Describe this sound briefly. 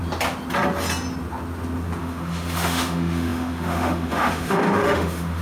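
Tools and wooden boards being handled on a wooden platform: a run of separate knocks and clatters.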